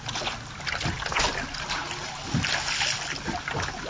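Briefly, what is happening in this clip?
Small waves lapping and slapping against a boat hull, with scattered light knocks and clicks.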